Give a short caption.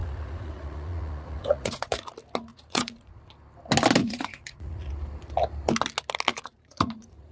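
Plastic cups and bottles cracking, popping and squelching one after another as a car tyre rolls over them, over the low rumble of the car running.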